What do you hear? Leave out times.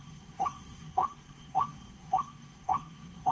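White-breasted waterhen call played back as a trapping lure through a Bluetooth speaker.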